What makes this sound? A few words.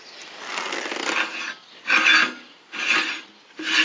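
filler cap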